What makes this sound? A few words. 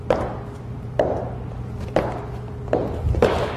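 footsteps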